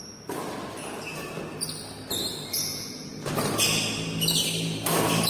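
Badminton rally in a large hall: rackets striking the shuttlecock about once a second, each hit sharp and echoing, mixed with players' shoes scuffing on the floor.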